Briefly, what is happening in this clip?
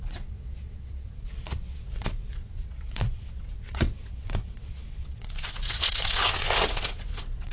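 Baseball trading cards being handled and flipped through by hand: scattered light card clicks.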